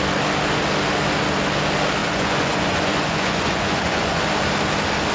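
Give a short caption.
Steady wind rushing over the camera's microphone in flight, with a constant low hum underneath.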